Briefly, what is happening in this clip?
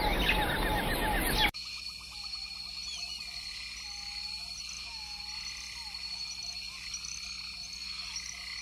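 Forest ambience of birds calling and chirping over a steady background hiss.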